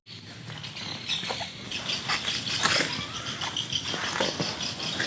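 Outdoor ambience of faint bird chirping, with scattered soft footfalls and rustles on grass.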